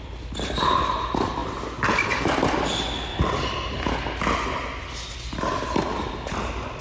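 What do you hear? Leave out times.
Tennis rally: sharp knocks of the racket striking the ball and the ball bouncing on a hard court, coming several times at irregular spacing.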